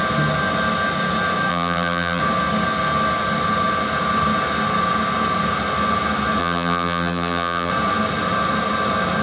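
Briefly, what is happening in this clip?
Drill press running steadily, its bit cutting into a steel flat bar, with a steady motor whine.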